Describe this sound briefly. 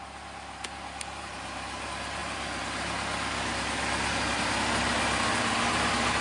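Yamaha FJR1300's inline-four engine idling steadily.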